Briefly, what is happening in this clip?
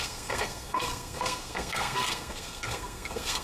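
Metal spatula stirring whole spices in hot oil in a stainless steel pot.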